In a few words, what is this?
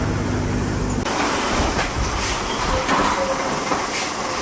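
truck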